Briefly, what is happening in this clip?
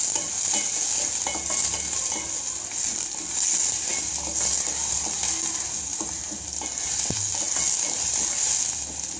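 Sliced onions, garlic and curry leaves sizzling in sesame oil in a stainless steel pot, stirred with a wooden spatula that scrapes the pot and knocks against it a few times.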